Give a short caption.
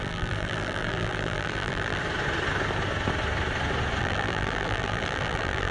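Farm tractor's diesel engine running steadily as the tractor drives in close to the camera.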